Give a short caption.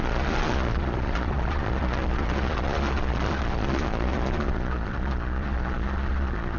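Monster truck engine running hard, heard from inside the cab, very loud and overloading the microphone.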